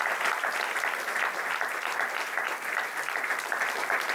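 Audience applauding, many hands clapping at once at an even level.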